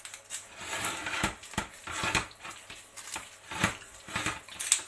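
Irregular knocks and clatters of cookware being handled on a kitchen stove, the loudest about three and a half seconds in.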